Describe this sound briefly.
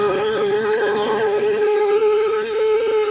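Table-mounted wood router running at a steady high pitch while a plywood side panel is fed across the bit, milling a slot for a drawer to slide in.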